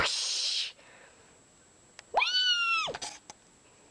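A short breathy whoosh at the start, then a cat meowing once about two and a half seconds in: one high call that rises, holds and drops away, under a second long.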